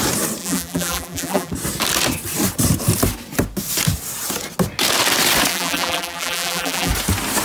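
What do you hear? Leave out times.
Cardboard shipping box being opened by hand and the crumpled brown packing paper inside rustled and pushed aside.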